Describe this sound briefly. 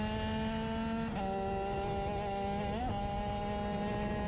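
Racing kart engine run hard at high revs.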